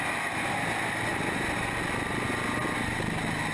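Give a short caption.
SK modified race car's V8 engine running flat out at racing speed, heard from on board. The engine note rises and falls through the corners over a steady high whine.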